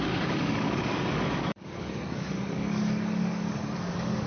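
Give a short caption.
Intercity coach diesel engine pulling away and driving off, a steady low drone with road noise.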